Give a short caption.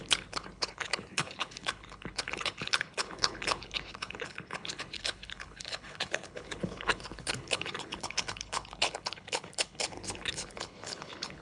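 Marmot chewing and biting into a slice of fruit: a fast run of faint crunching clicks.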